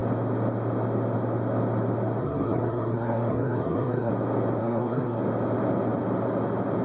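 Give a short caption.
Aircraft cabin noise in flight: a steady rush of engine and airflow noise with a constant low hum underneath.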